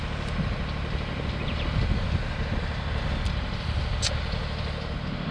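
Steady low outdoor rumble with a faint hiss above it, and two faint ticks, one about half a second in and one near the end.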